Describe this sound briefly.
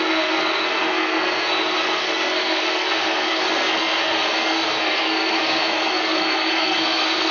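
Airbus A300B4-605R airliner's turbofan engines running at steady low power as the jet taxis: an even, loud jet rush and whine, with a low steady hum and a thin high whistle over it.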